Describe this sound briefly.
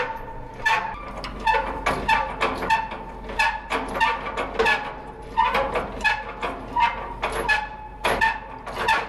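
A pickup engine runs low under metal-on-metal clanking from a gooseneck trailer hitch and steel stock trailer being coupled.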